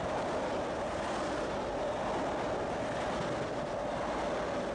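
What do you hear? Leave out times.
Long Island Rail Road electric multiple-unit train approaching and passing close by.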